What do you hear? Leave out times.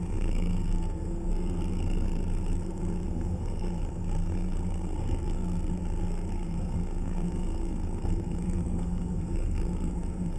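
Single-engine piston airplane's engine and propeller running steadily at low taxi power, a continuous low rumble heard from inside the cockpit.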